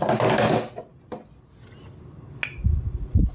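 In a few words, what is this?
plastic bag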